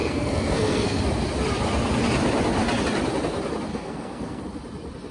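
Double-stack intermodal container train's well cars rolling past on the track, a steady rolling rumble that fades over the last couple of seconds as the train moves away.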